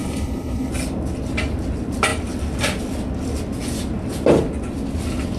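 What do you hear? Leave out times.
Plastic film being peeled and pulled off metal vacuum wand tubes, with scattered light clicks and knocks of the metal tube.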